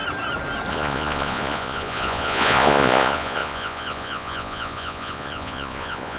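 Gulls calling in a rapid run of short squawks, several a second. A wave breaks on the shingle about two and a half seconds in, and there is a single sharp click near the end.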